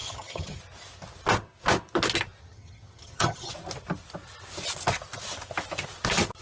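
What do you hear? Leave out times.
Copper cable being stripped by hand with a knife: irregular scraping and cutting as the plastic insulation is pared off, with sharp knocks and clinks of the wire and tools against iron blocks.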